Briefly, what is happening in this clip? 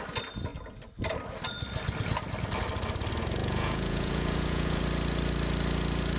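Gas-engine-driven Ingersoll Rand air compressor starting up: a few pulls.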